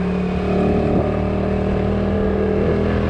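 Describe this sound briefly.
Motorcycle engine running steadily while riding along a road.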